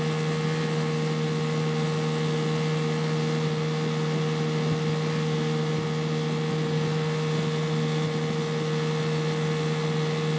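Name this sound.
outboard motor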